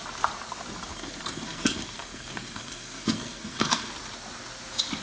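A litter of five-week-old Labrador puppies eating dry kibble from a stainless steel bowl: steady crackly crunching and chewing, with scattered sharper clicks of kibble and noses against the metal bowl.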